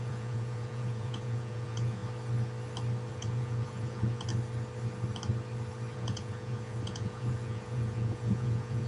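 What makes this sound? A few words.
mouse click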